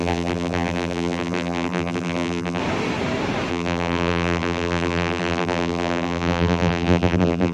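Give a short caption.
Busy city street traffic at a crossing: a steady wash of road noise and engine hum from buses and cars driving past close by, swelling a few times as large vehicles go by.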